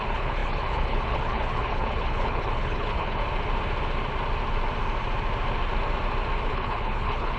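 Motorcycle engine running steadily, its revs holding even with no rises or falls.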